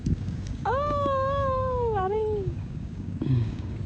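Baby macaque monkey giving one long, high cry about a second in, lasting nearly two seconds, wavering slightly and falling in pitch at the end.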